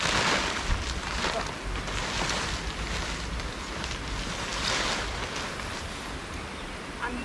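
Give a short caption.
Tent flysheet fabric rustling and swishing as it is shaken out and thrown over a small dome tent, in several surges.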